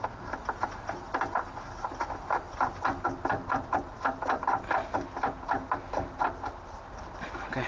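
A run of quick, irregular plastic clicks and ticks as a cap is worked onto a fitting at the flow turbine of a Worcester Greenstar Junior boiler, dying away after about six seconds with one last click near the end.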